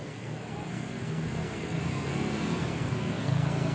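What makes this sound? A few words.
motorbike traffic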